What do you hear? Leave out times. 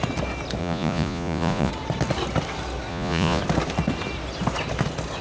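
A horse's hooves as it walks past close by on the arena sand.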